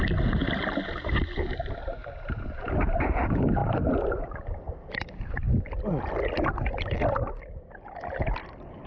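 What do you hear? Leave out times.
Seawater sloshing and gurgling around an action camera held at and below the surface in the ocean, a loud muffled underwater rumble while it is submerged.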